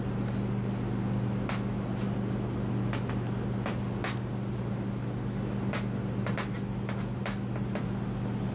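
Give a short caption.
Steady hum of shop fans, with scattered sharp clicks and taps as screws and a screwdriver are handled against a metal workbench while the recoil housing screws come out.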